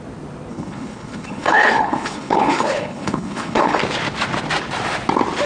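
Tennis ball struck back and forth with rackets in a rally: four sharp hits roughly a second apart, starting about one and a half seconds in.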